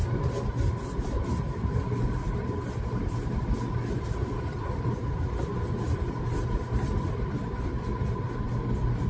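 Paintbrush stroking paint onto a cardboard box, a soft intermittent brushing over a steady low hum.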